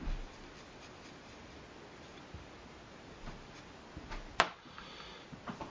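Razor blade slicing through spun deer hair on a fly head: faint scratchy crunching with scattered small clicks, and one sharp click just before four and a half seconds in.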